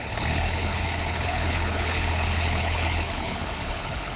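Eicher 480 tractor's diesel engine running hard under load as the tractor, stuck in soft mud with a loaded trailer, strains to pull free. Its drone grows louder about half a second in and eases back slightly about three seconds in.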